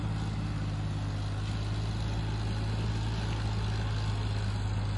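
Sonalika DI 35 tractor's diesel engine running steadily under heavy load, pulling a fully loaded soil trolley up a steep climb.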